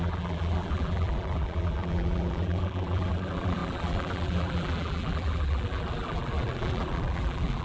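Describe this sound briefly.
Honda ADV160 scooter's single-cylinder engine running steadily at riding speed, its note rising and falling a little as the speed changes, over road and wind noise.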